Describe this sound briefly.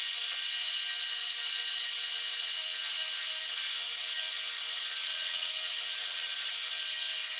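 Belt grinder running with a steel axe head held against the abrasive belt, a steady high whine and hiss.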